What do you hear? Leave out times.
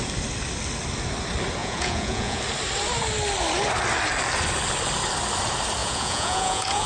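Small electric RC hydroplane with a brushless motor running out on the water, heard faintly at a distance, its pitch rising and falling with the throttle over a steady low outdoor rumble.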